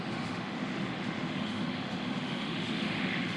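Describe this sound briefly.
Steady running noise heard from inside a moving passenger train's carriage: a continuous low rumble of wheels on track, with a faint steady whine above it.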